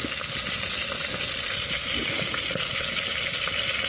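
Chicken drumsticks sizzling in a covered pan over a wood-burning camp stove, about three minutes into frying: a steady high hiss with scattered small pops and one sharper pop about two-thirds of the way in.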